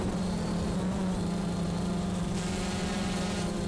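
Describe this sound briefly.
Multirotor drone's motors and propellers buzzing steadily, heard from the drone itself, the pitch shifting slightly as it manoeuvres.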